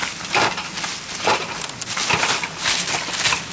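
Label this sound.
chestnut burrs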